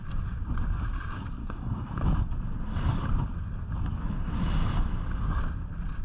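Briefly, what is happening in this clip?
Wind buffeting a GoPro's microphone during a fast ski descent, over the hiss of skis carving on groomed snow.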